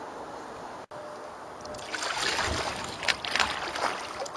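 Canoe paddle stroking through the water: splashing and dripping from the blade, starting about two seconds in, after a steady rush of wind on the microphone.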